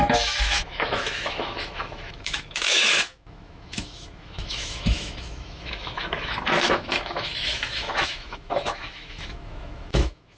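Paper templates and a Depron foam sheet being handled and slid across a wooden table: irregular rustling and scraping of paper on foam, with one sharp tap near the end.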